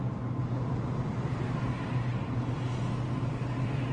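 Steady engine hum and road noise of a car driving along a city road, with a rush that swells near the end as another vehicle passes close alongside.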